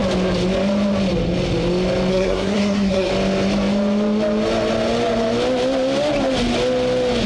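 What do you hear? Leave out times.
Skoda Fabia Super1600 rallycross car's 1.6-litre four-cylinder engine at high revs, heard from inside the cockpit.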